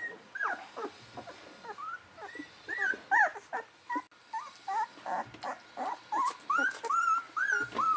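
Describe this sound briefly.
Newborn golden retriever puppies squeaking and whimpering while they nurse.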